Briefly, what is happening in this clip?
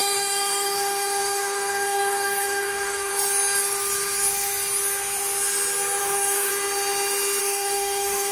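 Spindle of a two-head 6090 CNC router running at a steady, even whine while its bit cuts into a wooden board, with the rasp of the cut underneath.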